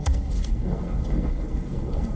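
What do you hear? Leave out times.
Typing on a computer keyboard: irregular, scattered keystrokes with a few sharper clicks, over a low steady hum.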